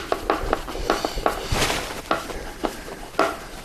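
Torx screwdriver turning out the screws that hold the control module to a plastic headlamp housing: irregular light clicks and ticks, with a short scraping rasp about two seconds in.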